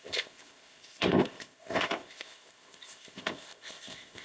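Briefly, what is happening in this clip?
Plumbing tools and pipe fittings being handled under a floor: irregular clicks, knocks and clatter.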